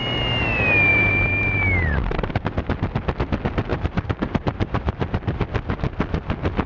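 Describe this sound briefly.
Small electric RC model plane in flight, heard from a camera on its nose: the spinning propeller gives a rapid, even fluttering on the microphone.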